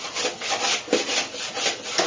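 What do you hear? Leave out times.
A laminated wooden panel rubbing and scraping against the cabinet's woodwork as it is worked into place overhead, in a quick run of short scraping strokes.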